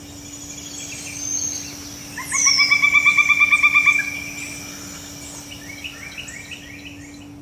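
Pileated woodpecker calling: a loud, rapid series of about fifteen evenly spaced notes lasting under two seconds, around the middle. High, thin songs of small birds sound behind it, over a steady low hum.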